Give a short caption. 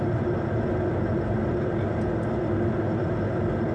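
Steady cabin noise inside a Bombardier Challenger 350 business jet on approach: airflow rush with the even hum of its twin Honeywell HTF7350 turbofans, a few tones held steady throughout.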